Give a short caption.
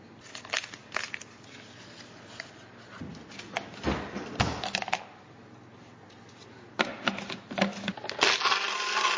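Chocolate milk poured from a plastic bottle into a NutriBullet blender cup, amid knocks and clicks of the cup and bottle being handled.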